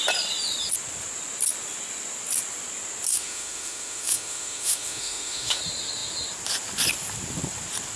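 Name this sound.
knife cutting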